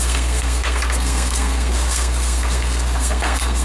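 Sheet of paper rustling and crinkling under the fingers as it is folded and creased, a few faint scattered crackles, over a steady low hum.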